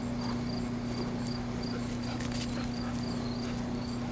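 Insects chirping steadily, a high, even chirp about three times a second, over a steady low hum.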